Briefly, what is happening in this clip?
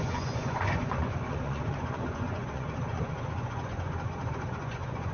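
Volzhanin-5270 city bus heard from inside the cabin.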